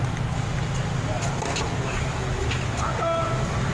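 A tennis racket striking the ball once, a sharp crack about one and a half seconds in, followed by a few fainter knocks of the ball. A steady low hum and faint distant voices lie underneath.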